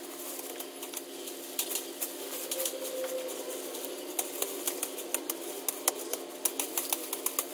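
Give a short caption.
Dense, irregular crackling and snapping of leaves, fern fronds and twigs as brush is pulled out and trampled by hand, over a steady low hum.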